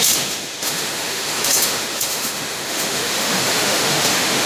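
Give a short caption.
Rustling through dry leaves and forest undergrowth, rising and falling, with a dozen or so sharp snaps and taps of twigs and a stick scattered through it.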